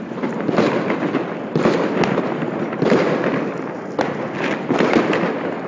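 Fireworks and firecrackers going off in a city street: a continuous crackling din broken by about nine sharp bangs at irregular intervals.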